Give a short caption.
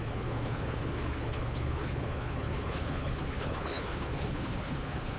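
Mercedes-Benz city bus heard from the driver's seat while driving: a steady low engine drone with the hiss of tyres and heavy rain on a wet road.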